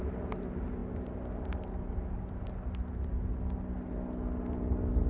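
Helicopter in flight, a steady engine drone, with strong wind buffeting the microphone in a low rumble that swells near the end. Faint scattered ticks run through it.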